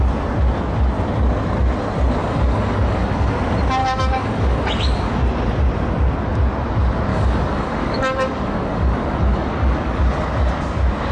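Heavy trucks' diesel engines rumbling as they pull away, with a horn sounding twice briefly, about three and a half seconds in and again about seven and a half seconds in.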